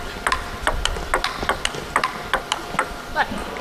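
Table tennis rally: the plastic ball clicking off the bats and the table in a quick, irregular run of sharp ticks, two to four a second.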